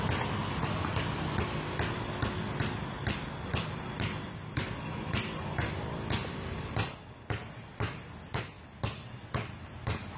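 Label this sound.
basketball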